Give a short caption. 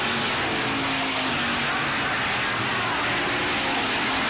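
Hobby stock race cars at speed on a dirt oval, several engines running hard and revving as the pack goes by, a loud continuous engine din whose pitch wavers up and down.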